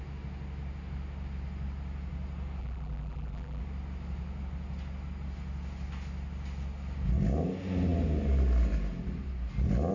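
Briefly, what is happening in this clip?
2005 Renault Mégane II 1.6 petrol four-cylinder running through a Powerflow aftermarket exhaust with a deep, steady idle note.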